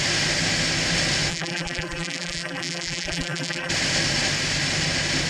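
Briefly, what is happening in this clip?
Triumph Rocket III's three-cylinder engine running steadily at cruising speed, mixed with constant wind and road noise rushing past the bike-mounted microphone.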